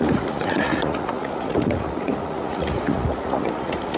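Small waves lapping and slapping against a kayak hull, with scattered light knocks.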